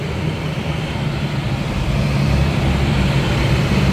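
Utility pickup truck's engine running steadily under load, its hum slowly getting louder as the truck pulls forward and takes up the slack in a tow strap.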